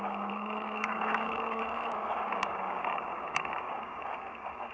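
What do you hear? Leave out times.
A motor's steady drone, growing louder as its pitch slowly rises.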